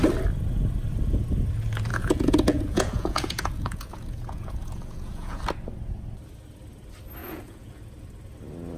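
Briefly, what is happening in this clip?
A car's tyres rolling slowly over objects, with a low rumble of engine and tyres and a series of cracks and crunches as things are crushed.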